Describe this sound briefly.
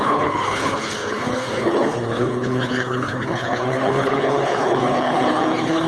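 Pickup truck engine held at high revs, the revs rising and falling again and again, while its rear tyres spin and squeal on concrete in a smoky burnout.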